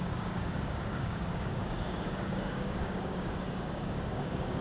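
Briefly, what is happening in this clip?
Steady road noise heard from a scooter riding in slow city traffic: the rumble of its own engine and of the cars and motorbikes around it.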